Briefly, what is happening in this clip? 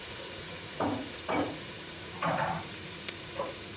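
Sliced onions sizzling in hot fat in a stainless steel pot, with a spoon stirring and clinking against the pot several times.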